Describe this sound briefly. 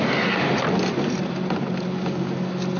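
Cabin noise of a JR 185-series electric train running at speed.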